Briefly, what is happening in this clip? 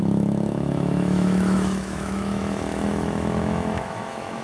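Heavy diesel trucks, among them a Scania tractor pulling a refrigerated box trailer, passing on a highway.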